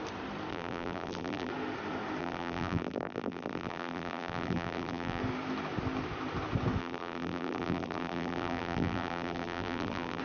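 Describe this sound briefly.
A steady mechanical hum and hiss.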